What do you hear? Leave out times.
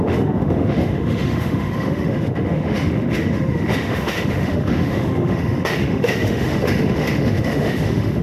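MEMU electric multiple unit running along the line, a steady rumble of wheels on rail with some clickety-clack.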